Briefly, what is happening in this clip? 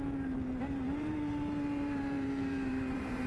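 Yamaha FZ6N's inline-four engine running at a steady cruise.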